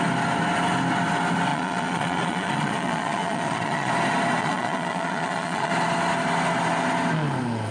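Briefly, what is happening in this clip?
Pickup truck's engine running hard under load as it pushes through deep mud, revs held high with a slowly rising pitch.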